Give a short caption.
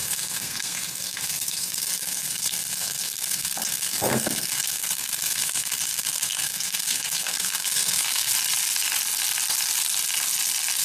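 Sliced onion rings sizzling in a hot nonstick frying pan.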